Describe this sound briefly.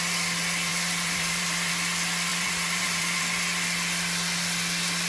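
Countertop blender motor running steadily at high speed, blending milk, fruit, cashews and cornflakes into a smoothie.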